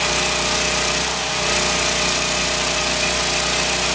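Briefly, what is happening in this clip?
Firewood processor at work: its engine runs steadily under the sound of its saw cutting a log and its hydraulic splitter forcing rounds through the wedge.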